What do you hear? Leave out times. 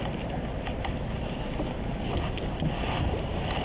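Kayak paddle strokes through calm water.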